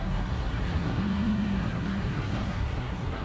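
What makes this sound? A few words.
traffic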